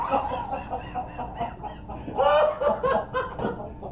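A man laughing in short, choppy bursts, loudest about halfway through.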